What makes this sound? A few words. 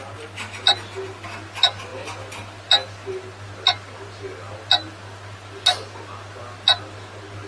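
clock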